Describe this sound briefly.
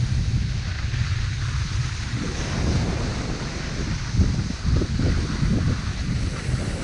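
Wind rushing over an action camera's microphone during a fast downhill ski run, a steady loud noise with a low rumble, mixed with skis hissing over wet snow.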